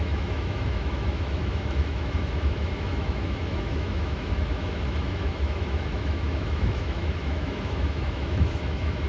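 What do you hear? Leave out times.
Boeing 777 taxiing with its jet engines at idle, heard from inside the aircraft: a steady low rumble with a faint, even whine.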